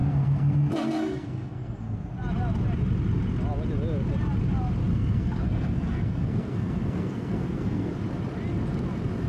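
A vehicle horn sounds steadily for about a second and a half. From about two and a half seconds in, a pickup truck's engine runs loudly as it drives through soft sand.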